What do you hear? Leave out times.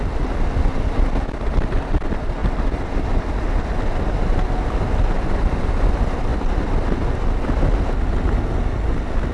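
Wind buffeting the microphone on a moving motorcycle, over the steady drone of the engine and road noise.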